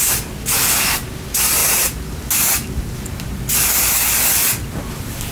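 Spray bottle of IGK Good Behavior Spirulina Protein Smoothing Spray misting onto hair in five separate hissing sprays, the last the longest, about a second.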